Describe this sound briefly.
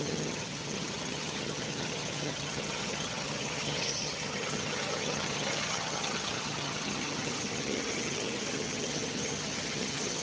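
Busy city street traffic: engines of cars, buses and motorcycles running close by under a steady rush of road noise.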